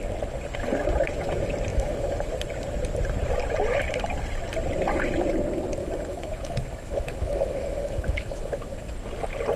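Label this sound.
underwater water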